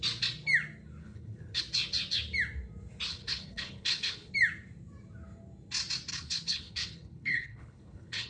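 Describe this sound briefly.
Male common iora (sirtu) singing hard: bursts of rapid, sharp chipping notes, five runs in all. Four of the runs end in a quick falling whistle.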